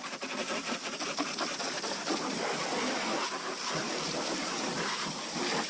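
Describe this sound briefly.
Pressure washer jet spraying water onto a muddy ATV's bodywork and underside: a steady hiss of spray that shifts a little as the jet moves over different surfaces.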